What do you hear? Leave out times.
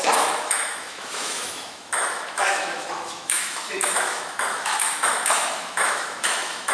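Table tennis rallies: the celluloid ball clicking off bats and the table, ringing in a large hall.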